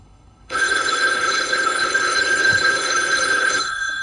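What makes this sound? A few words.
telephone bell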